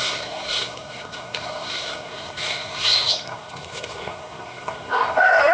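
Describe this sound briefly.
A metal spoon scooping granulated sugar out of a plastic jar, a series of short scrapes.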